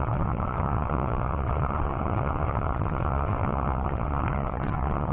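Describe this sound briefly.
Wind buffeting the microphone of a board-mounted GoPro over the rush and spray of water under a windsurf board planing at speed: a loud, steady noise with a few light ticks scattered through it.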